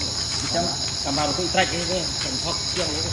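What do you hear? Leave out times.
Steady, high-pitched insect chorus, a continuous shrill drone.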